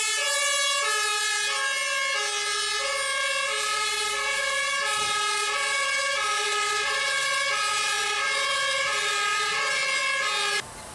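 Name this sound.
siren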